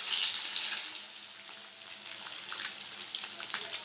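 Boiled eggs frying in hot mustard oil in a kadhai: a steady sizzle, louder for the first second or so, then settling, with scattered sharp crackles.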